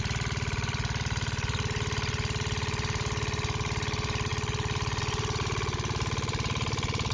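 Small engine running steadily at idle with a fast, even chug. It comes from the miniature stationary engine that belt-drives a toy sugarcane crusher.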